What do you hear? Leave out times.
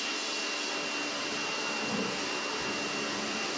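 Kärcher electric pressure washer running steadily, its high-pressure water jet spraying and rinsing a motorcycle.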